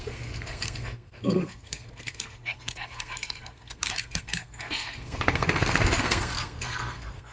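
Small dog making short vocal sounds as it moves about on a padded dog bed: a brief pitched sound about a second in, and a longer, louder rough sound about three-quarters of the way through.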